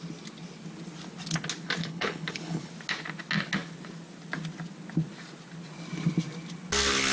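Scattered light clicks and knocks of plastic as the Can-Am Maverick X3's CVT clutch cover is pushed and fitted into place by hand. About six and a half seconds in, a power drill runs in one short burst of under a second, driving in a cover bolt.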